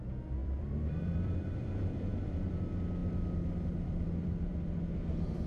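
Cessna 172 piston engine and propeller heard from inside the cabin, revving up about half a second in and then running steadily while the plane taxis.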